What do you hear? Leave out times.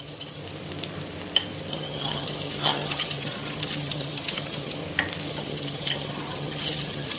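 Kuzhi paniyaram batter frying in oil in the wells of a paniyaram pan, sizzling steadily.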